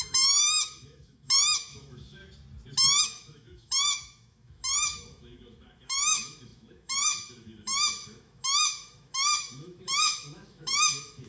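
A rubber squeaky ball squeaked over and over by a large dog chewing on it, about thirteen high-pitched squeaks. They start with a quick pair, then fall into a steady rhythm of a little more than one a second.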